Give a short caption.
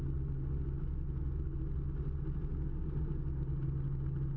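Robinson R44 helicopter's engine and rotors heard from inside the cockpit.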